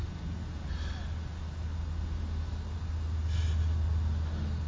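A woman gasps twice, short and breathy, over a steady low rumble that swells slightly near the end.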